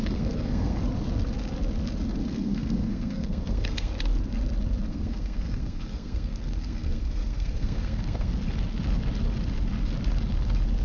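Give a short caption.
Steady noise of riding a bicycle: wind on the microphone and tyres rolling over the path.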